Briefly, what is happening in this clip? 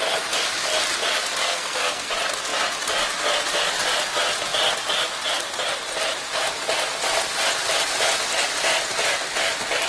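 Lionel O-gauge Chicago & Alton Hudson locomotive and six passenger cars running on FasTrack track, a steady mechanical running noise with rapid clicking and rattling of wheels over the track.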